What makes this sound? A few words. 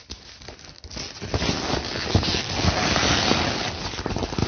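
inflatable toy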